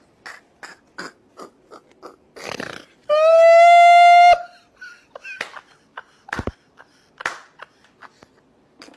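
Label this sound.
laughter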